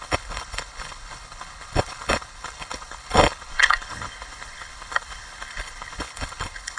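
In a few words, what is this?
gear handling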